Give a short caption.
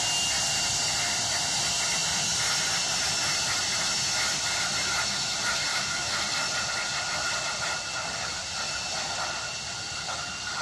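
Airbus A320 jet engines running as the airliner moves along the runway.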